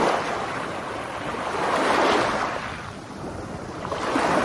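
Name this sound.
ocean waves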